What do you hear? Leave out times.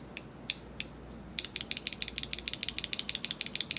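Plastic ePBT keycap on a RAMA Duck mechanical switch, held in the fingers and pressed rapidly: the light, bright clack of an ordinary plastic keycap. Two fast flurries of clicks, with a few slower, spaced clicks between them.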